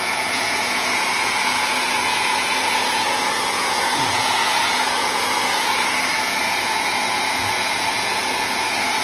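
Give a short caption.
Hand-held hair dryer blowing steadily over a sheet of paper. Its sound swells slightly now and then as it is moved across the sheet.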